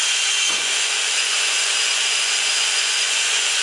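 Electric drill running at a steady speed, drilling a pop-rivet hole through the new sheet-steel trunk floor pan, with a steady whine over the motor's noise.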